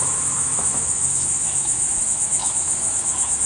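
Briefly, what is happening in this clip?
Chorus of insects, a steady high-pitched shrill with a fast pulse, over a low steady hum.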